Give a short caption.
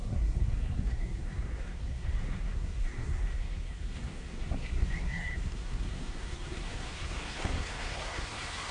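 Outdoor ambience on a bicycle ride: a low rumble of wind and road noise that fades away as the bike slows, with a few birds chirping and whistling.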